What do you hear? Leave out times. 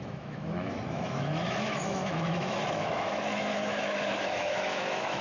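Two drag cars, a Dodge SRT-4 Neon and a Chevy SS, accelerating hard down a quarter-mile strip side by side.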